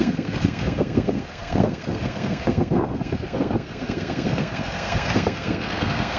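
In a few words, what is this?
truck engine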